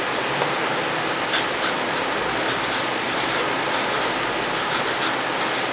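Felt-tip marker writing on a paper legal pad: faint scratchy strokes, starting a second or two in.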